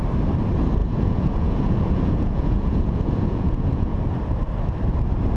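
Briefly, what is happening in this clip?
Steady rush of wind buffeting the microphone of a camera carried on a paraglider in flight.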